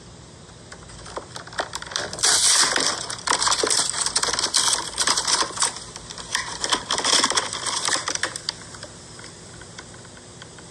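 Plastic blister packaging on toy-car cards crinkling and clicking as it is handled: a run of sharp clicks and crackles starting about a second in and lasting about seven seconds.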